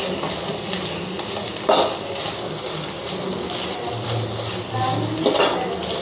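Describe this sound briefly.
Diced vegetables sizzling in hot oil in a nonstick pan while a wooden spatula stirs them. Several sharp scrapes and knocks of the spatula against the pan stand out over the steady sizzle.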